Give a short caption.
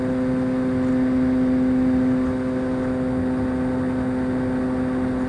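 Brushless electric motor and pusher propeller of a Mini Talon RC plane droning at a steady pitch in cruise, over a faint hiss of airflow.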